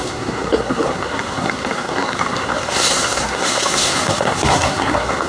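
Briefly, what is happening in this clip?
Kimchi hot pot bubbling steadily in a pot on the cooktop.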